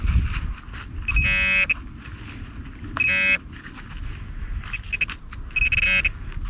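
Handheld metal-detecting pinpointer buzzing on and off as its probe is worked through loose soil in a dig hole, sounding when its tip nears the buried metal target. There are three longer buzzes and a few brief chirps, over low rustling from soil and glove handling.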